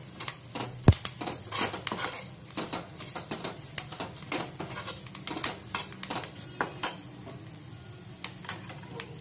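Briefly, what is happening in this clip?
Steel spoon scraping and clinking against a small steel pan while spice tempering is stirred, with a light sizzle of the hot oil underneath.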